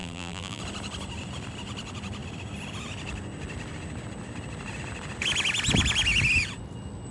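Axial SCX24 RC crawler's electric motor and gearbox whining faintly and steadily as it crawls. Near the end it rises for about a second and a half to a louder whine that wavers in pitch.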